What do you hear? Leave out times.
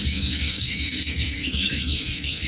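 A carbon-steel-cored kitchen knife is stroked back and forth across an Imanishi Bester #1000 water stone, making a continuous scratchy rasp of steel on stone. The rasp comes from a hard, fast-cutting stone that removes metal aggressively.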